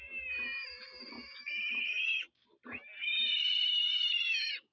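Suckling piglet squealing loudly in long, high-pitched squeals: one of about two and a half seconds, a short break, then another of about two seconds.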